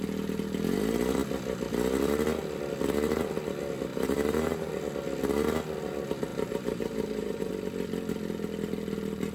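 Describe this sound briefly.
Johnson 9.9 two-stroke outboard motor running on a stand after a carburetor rebuild and new spark plugs.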